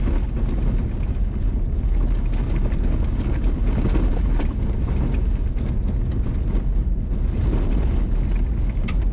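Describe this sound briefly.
Vehicle driving on a gravel road: a steady low rumble of tyres and running gear with wind buffeting the microphone.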